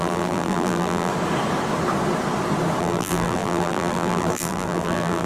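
Hatsan Striker 1000x .22 break-barrel air rifle being cocked: two sharp clicks a little over a second apart, the second the louder.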